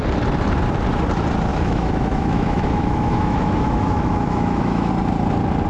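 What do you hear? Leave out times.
Go-kart engine running under way, its pitch rising and falling as the throttle is worked through the corners, over a steady rush of noise.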